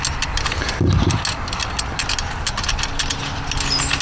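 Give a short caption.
Small irregular metallic clicks and ticks of stainless-steel nuts and washers on T-bolts being worked off by hand on a metal bracket.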